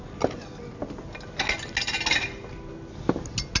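A metal utensil clinking and scraping against a frying pan as fish fillets are lifted out: a click about half a second in, a longer scrape around the middle, and several light clicks near the end.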